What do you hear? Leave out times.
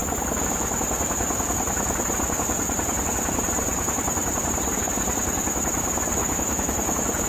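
Steady insect chorus: a continuous high-pitched drone over a fast, even buzzing pulse, with no change throughout.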